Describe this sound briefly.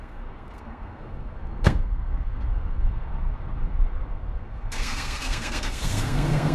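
A door shuts with a single sharp thud.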